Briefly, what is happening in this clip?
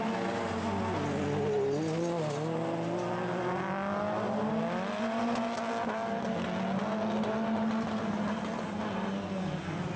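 Several rallycross cars of up to 1600 cc racing, their engines revving up and down through the corners with the overlapping pitches of more than one car rising and falling.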